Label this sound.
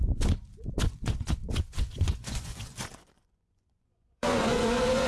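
quadcopter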